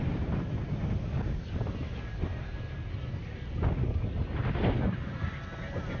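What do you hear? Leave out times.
ATV engine running as it rides a muddy trail, a steady low rumble, with wind buffeting the microphone.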